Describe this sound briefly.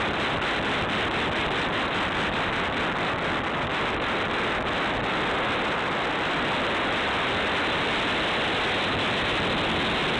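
Loud, steady rush of air over the onboard camera's microphone on a radio-controlled Super Cub model plane in flight. No motor or propeller tone stands out from the rush.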